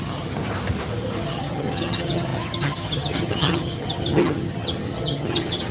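Baby chicks peeping: a string of short, high cheeps, each falling in pitch, coming several a second from about one and a half seconds in.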